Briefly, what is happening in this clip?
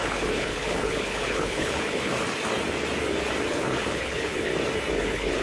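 Hamilton Beach electric mixer, used handheld, running steadily at one pitch as its beaters work an egg into creamed butter and sugar.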